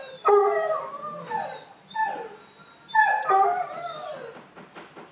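Basset hound puppies howling and yelping in about six short calls that slide down in pitch, some overlapping.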